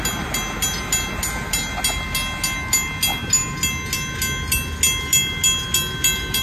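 Railroad grade-crossing warning bells ringing rapidly and evenly, about four strikes a second, as the crossing gates come down, over a low rumble.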